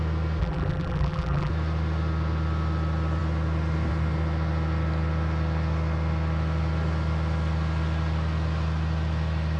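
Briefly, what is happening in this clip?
Liebherr LTM 1500 mobile crane's diesel engine running steadily at constant speed while the crane works its lattice jib, with a faint higher whine over the low drone.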